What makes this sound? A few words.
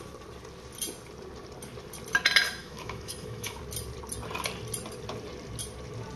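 spoon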